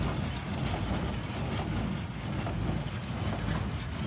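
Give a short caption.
Bamford small square hay baler working behind a tractor: a loud, steady mechanical clatter of the baler's plunger and feed mechanism over the tractor engine as hay is packed and bales are pushed out of the chute.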